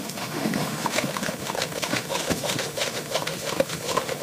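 Golden retriever eating kibble: a quick, even run of small crunches and clicks, several a second.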